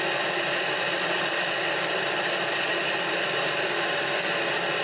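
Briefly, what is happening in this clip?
Small homemade low-voltage motor with a steel flywheel, spinning its shaft in two bearings and giving a steady rattling buzz.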